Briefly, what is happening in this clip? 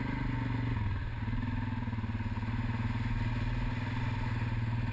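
ATV engine running under steady throttle while the quad is ridden through shallow river water and over sand, its pitch dipping briefly a few times as the throttle eases off.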